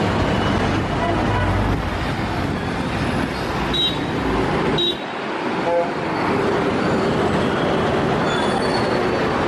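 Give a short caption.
Busy city road traffic: buses and cars passing with engines running, with occasional horn toots and voices in the background.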